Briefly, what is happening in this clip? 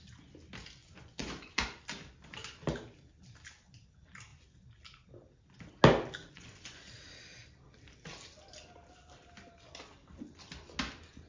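Eating sounds: wet squishing and scattered clicks of hands mixing rice and fish curry on steel platters.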